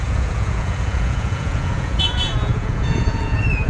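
Roadside traffic background: a steady low rumble with faint distant voices. A brief high pulsing tone sounds about two seconds in.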